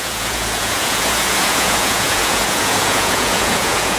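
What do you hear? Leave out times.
Small waterfall splashing over mossy rock into a pool.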